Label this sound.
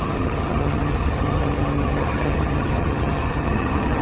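truck engine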